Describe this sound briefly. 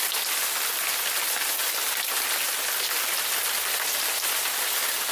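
Rain falling steadily.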